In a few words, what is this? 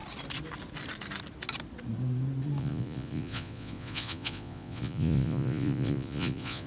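voice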